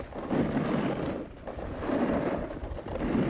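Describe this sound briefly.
Wind rushing over the camera's microphone, mixed with the scrape of snowboard and ski edges on packed snow during a fast downhill run.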